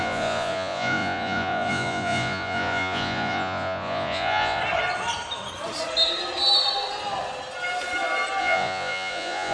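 Indoor hockey being played on a sports-hall floor: sticks clicking against the ball, shoes squeaking and players calling, all echoing in the hall.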